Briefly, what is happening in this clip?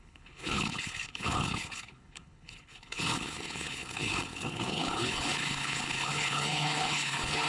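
Komatsu Zenoah 23cc two-stroke brush cutter engine being pull-started. A few short pulls come before it catches.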